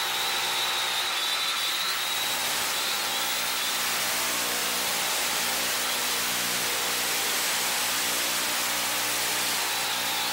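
Loud hiss and buzz of radio static on the quadcopter's FPV video-downlink audio channel, harsher through the middle while the picture breaks up. A wavering high whine sits over it near the start and again near the end.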